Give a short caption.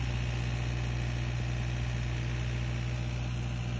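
The diesel engine of a refrigerated trailer's fridge unit running steadily at an even speed, heard with the unit's engine-bay panels open.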